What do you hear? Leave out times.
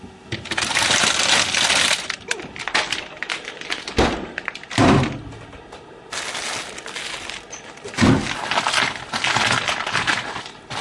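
Stiff plastic packaging crinkling and crackling as it is handled, in several long stretches, with a few sharp knocks and thuds between them.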